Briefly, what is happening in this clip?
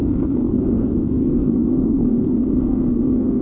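Steady rumble of wind and road noise picked up by a bicycle-mounted camera while riding.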